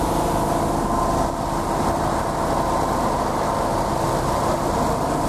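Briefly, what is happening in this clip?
Portable generator engine running steadily, a constant hum made of several steady tones.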